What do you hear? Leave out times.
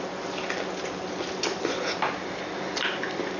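Close-miked eating: biting and chewing sauce-coated corn on the cob from a seafood boil.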